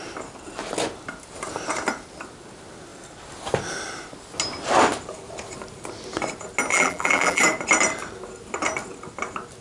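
Steel clinking and scraping as a red-hot bar is levered around a steel pipe mandrel with a bending rod, wrapping the eye of a forged fire poker. Scattered clinks, with the loudest run of quick clinks about six and a half seconds in.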